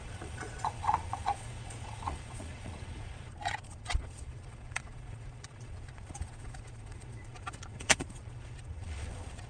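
Scattered light clicks and taps from hands handling a Waterway SMF pool pump's seal plate and diffuser assembly, with one sharper click about seven and a half seconds in, over a low steady hum.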